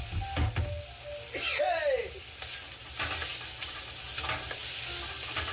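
Vegetables and cauliflower sizzling in a nonstick wok, stirred and turned with a spatula that knocks against the pan several times. A brief pitched sound comes about one and a half seconds in.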